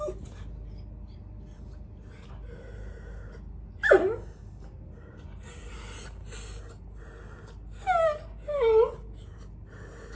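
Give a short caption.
Small fluffy dog barking at its own reflection in a mirror.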